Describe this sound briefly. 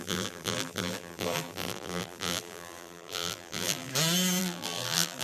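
1989 Kawasaki KX80 single-cylinder two-stroke dirt bike engine revving up and dropping back again and again as the bike is ridden and shifted through the gears.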